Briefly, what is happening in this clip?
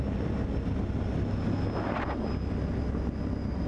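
Can-Am Renegade 850 XXC ATV's V-twin engine, with a Yoshimura aftermarket exhaust, running under way as the quad is ridden.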